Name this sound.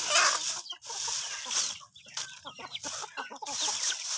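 chicken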